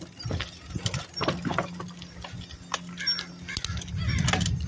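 A riding bicycle rattling and clicking, with scattered sharp knocks over a low rumble; one sharp knock a little before four seconds in is the loudest.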